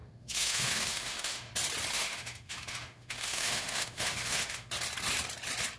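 Aluminium foil crinkling and rustling in bursts as hands fold it over a steak into a loose tent.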